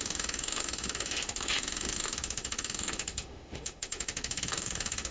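Bicycle rear hub's freehub pawls clicking rapidly as the cranks are turned by hand and the chain runs through a rag. The even ticking thins out and stops a little under three and a half seconds in, then picks up again.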